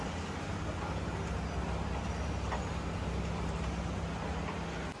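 Steady low mechanical hum of a moving escalator's drive machinery, with a constant low drone and no change in pitch. It cuts off abruptly near the end.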